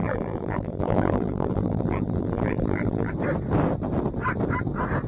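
Dog barking repeatedly at a kite, about two barks a second, over heavy wind noise on the microphone.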